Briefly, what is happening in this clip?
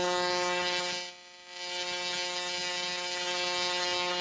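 Post-Soviet solid-state Tesla coil firing spark streamers from its breakout point: a steady, loud buzz at the coil's interrupter rate.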